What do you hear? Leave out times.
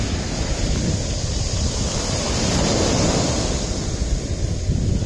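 Sea waves breaking on a pebble beach.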